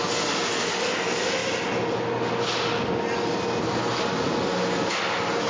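Heavy construction machinery running with a steady drone and a held hum, with a few sharp knocks scattered through it.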